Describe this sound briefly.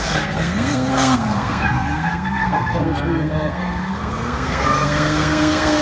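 A drift car's engine revving up and dropping back over and over as it slides around the course.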